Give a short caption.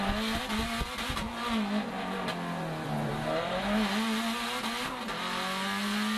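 Turbocharged 2.0-litre four-cylinder engine of a 500 hp modified Lancia Delta Integrale Evoluzione, heard from inside the cabin under hard track driving. The note rises and drops in pitch over and over as the car accelerates and lifts off for corners.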